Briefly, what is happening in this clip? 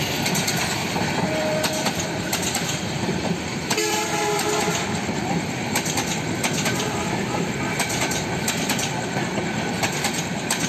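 Passenger train coaches rolling past close by: a steady loud rumble with the clickety-clack of wheels over rail joints.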